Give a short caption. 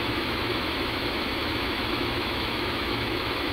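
Steady, unchanging hiss and hum of line noise on a telephone conference-call recording, with nothing else heard. It is the sign of a fault in the recording's sound quality, whose cause the uploader does not know.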